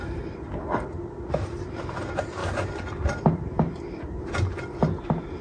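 Sulcata tortoise biting and chewing its food, a series of faint, irregular crunches and clicks.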